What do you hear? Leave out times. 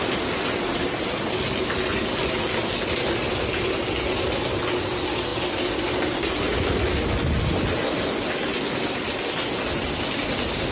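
A hailstorm: hail and rain pelting down in a dense, steady hiss and clatter.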